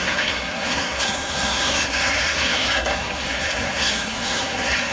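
Wood lathe running while a turning chisel shaves a spinning wooden spindle, a continuous rasping hiss of the cut over the steady hum of the lathe.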